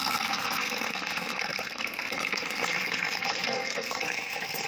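Cucumber juice poured in a steady stream into a glass, the liquid splashing as the glass fills.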